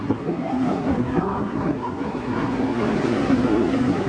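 Ferry's engines running with a steady hum, under the rush of its wake water and wind.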